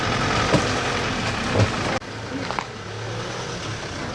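Outdoor street background noise: a steady hiss with a couple of light knocks. About two seconds in it drops abruptly to a quieter, steady low hum.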